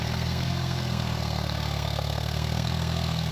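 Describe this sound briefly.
John Deere 5050D tractor's three-cylinder diesel engine running steadily under load while pulling a rotary tiller through flooded mud, its pitch shifting slightly now and then.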